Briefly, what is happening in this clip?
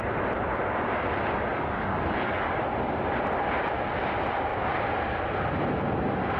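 Airbus A380's jet engines on landing. The rumble builds as it approaches, with a faint falling whine.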